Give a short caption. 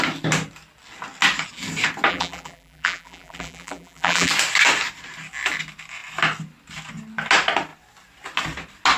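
A knife cutting and prying at a stiff clear plastic clamshell package: irregular scratching, clicking and crackling of the hard plastic.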